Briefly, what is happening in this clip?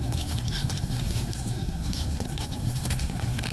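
Hands kneading and squeezing wet, gritty red dirt and crushed-brick paste in a plastic bucket.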